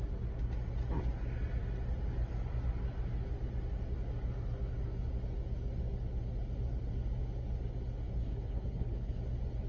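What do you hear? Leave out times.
Car engine idling while stopped, a steady low rumble heard from inside the cabin.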